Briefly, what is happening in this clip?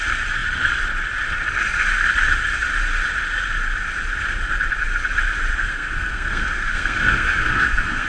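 Steady wind and road noise from a car driving along: a constant rushing hiss over a low rumble of tyres and buffeting on a camera mounted outside the car.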